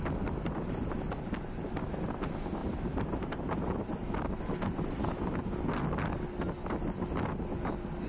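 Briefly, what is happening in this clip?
Wind rushing and buffeting over the microphone of a moving vehicle, with steady road and engine rumble beneath.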